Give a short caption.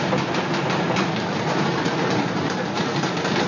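Loud, unbroken rapid drumming of a procession drum band, a dense rattling beat with no pause.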